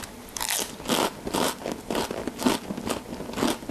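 Chewing a khao taen crispy rice cracker topped with green curry: a string of crisp crunches, about two a second, the loudest being the first bite under a second in.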